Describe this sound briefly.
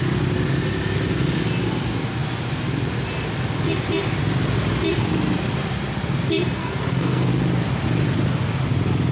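Street traffic of small motorcycles and scooters running and passing close by, with the steady hum of their engines and people's voices chattering.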